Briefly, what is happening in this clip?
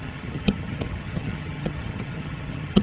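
Light taps of fingertips and an Apple Pencil on an iPad's glass screen: about a dozen short clicks at irregular intervals, a few of them louder, over a steady low hum.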